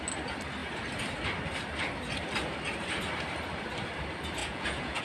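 Freight train of empty petroleum tank wagons passing close by: a steady rumble of wheels on rails with a quick run of clickety-clack clicks as the wheels cross the rail joints.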